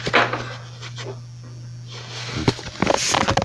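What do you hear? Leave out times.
Handling noise: scattered clicks, knocks and rustling as the recording device and small objects are moved about, over a steady low hum.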